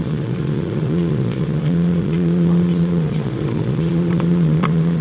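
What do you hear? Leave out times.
A dog chewing and tearing at a whole raw chicken.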